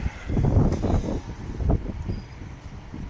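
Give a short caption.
Vehicle engines running in the street, with indistinct voices in the distance and irregular rumbles and knocks on the phone's microphone.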